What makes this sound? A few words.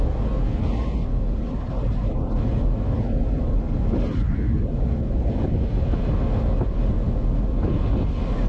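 off-road vehicle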